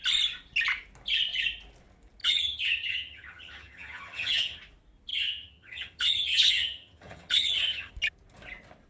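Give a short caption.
Budgerigar chirping and chattering.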